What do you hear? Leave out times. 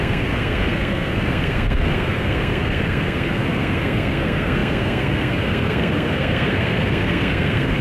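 Steady distant rumble of two Class 56 diesel locomotives, each with a 16-cylinder Ruston-Paxman engine, hauling a loaded log train, mixed with a steady hiss of wind.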